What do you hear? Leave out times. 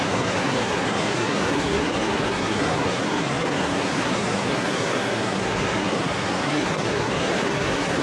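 Rough Pacific surf breaking over a rocky shore: a steady, unbroken rush with no single wave crash standing out.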